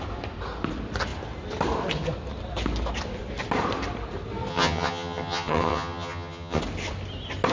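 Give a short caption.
Tennis balls on a corded tennis trainer struck with rackets in an alternating forehand drill.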